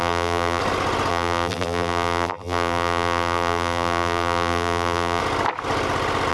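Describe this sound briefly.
Portable band sawmill's V-twin gasoline engine running steadily.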